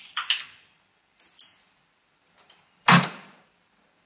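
Computer keyboard keys clicking as a command is typed: a few scattered keystrokes, then one much louder key press about three seconds in as the command is entered.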